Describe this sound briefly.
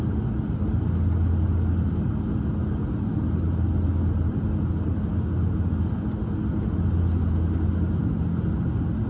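Cabin noise of a Dash 8-400 turboprop airliner descending on approach: the steady drone of its twin Pratt & Whitney PW150A engines and six-bladed propellers.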